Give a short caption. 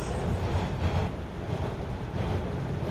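Bombardier T1 subway train running between stations, heard from inside the car: a steady low rumble of wheels on rail with a few faint thin squeal tones.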